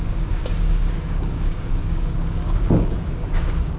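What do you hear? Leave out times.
Suzuki Jimny's engine running at low revs off-road.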